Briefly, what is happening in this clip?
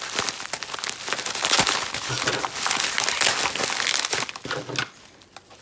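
Plastic bubble wrap crinkling and rustling as it is handled and cut open with scissors, with many sharp, irregular crackles.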